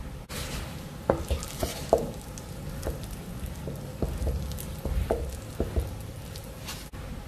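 Wooden spatula stirring thick pancake batter with flour-dusted berries in a ceramic bowl: faint wet stirring with a light hiss and scattered sharp clicks of wood against the bowl.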